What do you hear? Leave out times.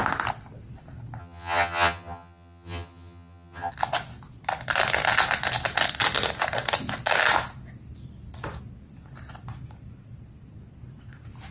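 Plastic toy cutting-set fruit halves, held together with Velcro, being pulled apart in spells of tearing sound, with plastic pieces clicking against each other.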